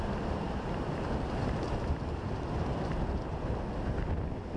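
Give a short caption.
Wind buffeting a GoPro's microphone during a downhill ski run, mixed with the steady hiss and scrape of skis on packed piste snow.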